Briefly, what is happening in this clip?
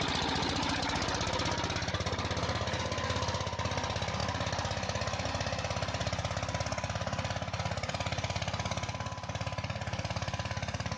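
Mahindra Yuvraj 215 mini tractor's single-cylinder diesel engine running under load as it pulls a plough through the soil.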